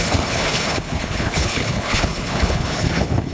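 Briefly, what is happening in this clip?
Union Pacific 844, a 4-8-4 FEF Northern steam locomotive, running at speed close by: a steady, dense rumble of exhaust and running gear.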